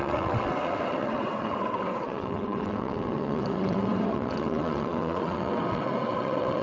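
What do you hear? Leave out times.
Sur-Ron X electric dirt bike's motor whining as it rides.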